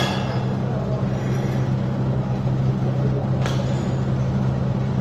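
Steady low machine hum, with a loud ringing metal clang right at the start that dies away within half a second, and a fainter knock about three and a half seconds in.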